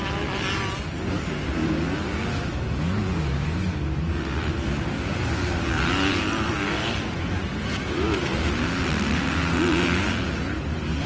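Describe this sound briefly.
Several motocross bikes racing, their engines revving up and dropping back in overlapping rising and falling whines as the riders work the throttle through the corners.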